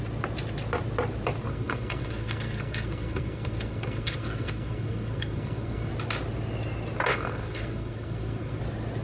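Scattered small clicks and taps of a Torx screwdriver and small metal parts being worked inside an opened Mac mini (Mid 2011), with one louder click about seven seconds in, over a steady low hum.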